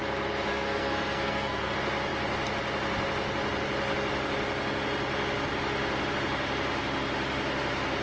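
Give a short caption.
Boom truck's engine running steadily to power the crane.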